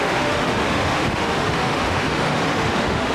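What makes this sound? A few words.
river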